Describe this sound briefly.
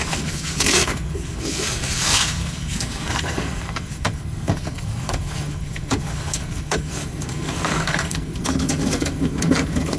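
Plastic packaging crinkling and rustling in irregular handfuls, with small clicks and knocks, as fishing tackle is unpacked and sorted by hand.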